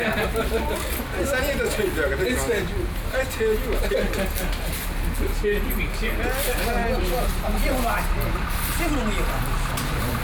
Penglai Park, Shanghai - Playing cards
Very cold weather, Many people hide behind the wall cards, Binaural recording, Zoom H6+ Soundman OKM II